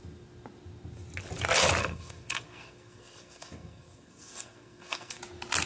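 Plastic food packaging being handled: crinkling rustles, loudest about two seconds in and again near the end.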